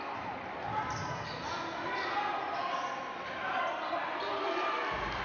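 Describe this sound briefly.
A basketball bouncing on a hardwood gym floor during live play, with indistinct voices of players and spectators echoing around the gym.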